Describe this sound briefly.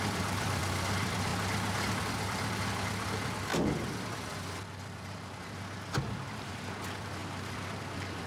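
Street background noise with a car passing.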